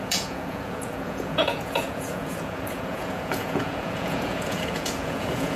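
Eating by hand: a few short mouth smacks and clicks, spaced irregularly, over a steady low hum of room noise.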